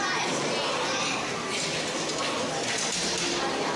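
Many voices of a crowd talking and calling out at once, echoing in a large hall, with a few sharp knocks about three seconds in.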